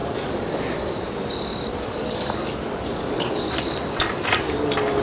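Crickets trilling steadily in a high, even tone, with scattered light clicks in the second half.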